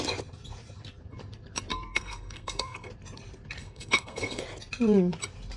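A metal spoon clinking and scraping against a small glass bowl, with several sharp clinks that ring briefly, between mouthfuls of chewing. Near the end comes one short hum of enjoyment, falling in pitch.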